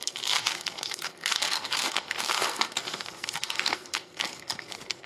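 Wrapper of a 2011-12 Panini Rookie Anthology hockey card pack crinkling as it is slit and torn open and the cards are pulled out, dying down about four seconds in.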